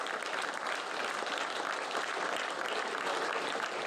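Sustained applause, many people clapping steadily.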